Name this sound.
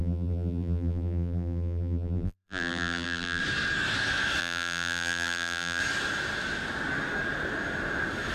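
airplane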